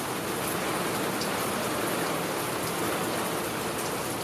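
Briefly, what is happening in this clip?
Heavy rain falling steadily, a dense hiss of drops with scattered sharper drip ticks.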